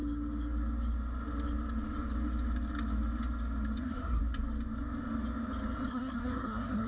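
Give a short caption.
Engine of a BMW E30 race car heard from inside the stripped cabin, running at fairly steady revs with only small rises and dips in pitch, over a constant rumble of road noise.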